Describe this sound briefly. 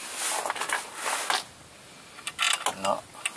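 Bolts being fitted by hand into a clutch pressure plate and flywheel: scattered metal scrapes and clicks.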